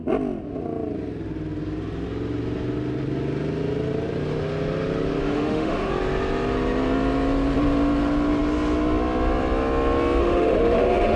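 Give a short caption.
Yamaha MT-10's decatted crossplane inline-four, heard from inside the rider's helmet with wind noise.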